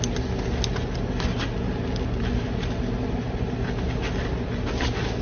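A bent paper clip picking at the inner fitting of a drysuit pee valve: scattered small clicks and scratches, about half a dozen, over a steady low hum.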